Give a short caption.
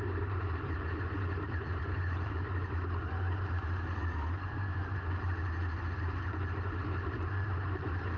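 Dirt semi-late model race car's engine running steadily: a constant low drone with no clear rise or fall in pitch.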